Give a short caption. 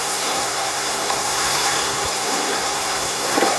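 Steady background hiss.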